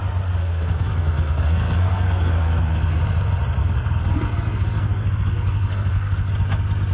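Snowmobile engine idling steadily with a low, even hum.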